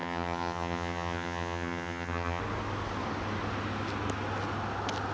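Road traffic: cars driving past over the crossing, mostly the hiss of tyres on asphalt, growing a little louder toward the end. A few sharp ticks are heard near the end.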